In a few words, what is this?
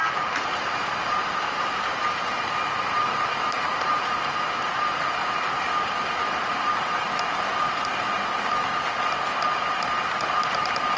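model train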